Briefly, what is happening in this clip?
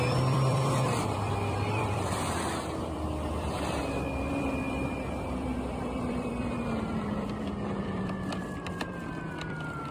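RC model plane's motor heard from on board, with wind noise.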